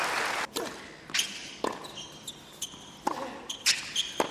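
Tennis ball bouncing and being struck by rackets on a hard court: a run of sharp hits, with sneakers squeaking in the middle of the stretch.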